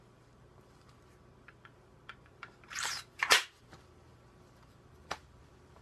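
Knife sliding into a Kydex shell sheath: a few light plastic ticks, a short scrape about two and a half seconds in, then a sharp click as the sheath locks at the pommel. One more single click comes near the end.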